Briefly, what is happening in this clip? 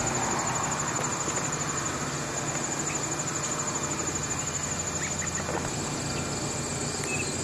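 Insects trilling.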